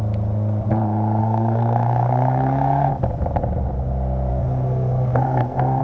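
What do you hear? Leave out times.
Abarth 500's turbocharged 1.4-litre four-cylinder engine revving up and easing off between corners.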